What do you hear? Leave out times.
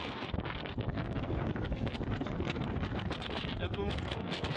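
Heavy wind buffeting the microphone over the steady running of a BTR-80 armored personnel carrier's V8 diesel engine as it drives along.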